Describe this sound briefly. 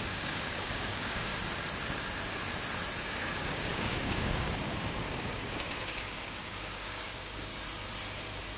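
Automatic pad printing machine and its vibratory bowl feeder running.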